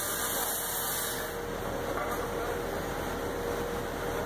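Ready-mix concrete truck running steadily at close range, a dense mechanical noise with a faint steady whine on top.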